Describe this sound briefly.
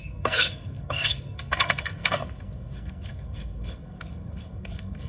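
Metal kitchen utensils clattering and scraping against pots and dishes.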